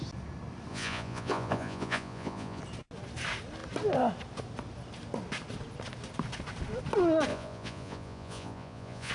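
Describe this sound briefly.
Tennis rally on an outdoor hard court: a string of sharp pops as the ball is struck by the rackets and bounces on the court, with a couple of short grunts whose pitch falls.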